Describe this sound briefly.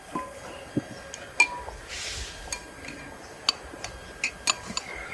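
Metal spoons clinking and scraping against ceramic soup bowls and other tableware during a meal: scattered separate clinks.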